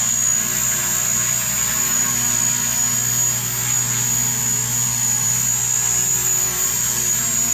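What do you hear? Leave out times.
Small radio-controlled model helicopter hovering, its rotor giving a steady low hum with a high-pitched whine held over it.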